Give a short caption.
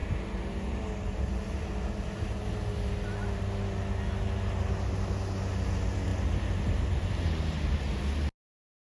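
4x4 vehicle driving off-road.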